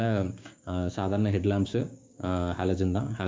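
A man talking, with a faint steady high-pitched hiss running underneath.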